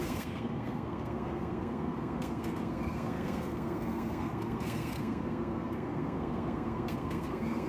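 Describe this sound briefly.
Automatic arch strapping machine banding stacks of cartons.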